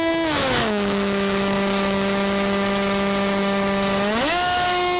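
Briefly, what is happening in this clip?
Electric RC plane's pusher propeller and motor whining loudly, close to the onboard camera.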